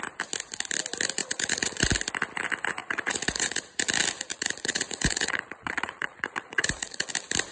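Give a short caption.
Ground fountain firework spraying sparks: a steady hiss with dense, rapid crackling throughout.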